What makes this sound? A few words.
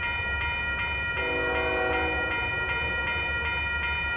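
train horn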